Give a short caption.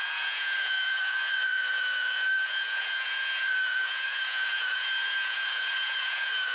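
Electric variable-speed rotary buffer with a wool pad running at steady speed against a car door's color-sanded paint. Its motor gives a steady high-pitched whine, with a hiss from the pad on the paint.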